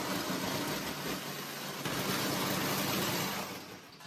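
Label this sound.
reciprocating saw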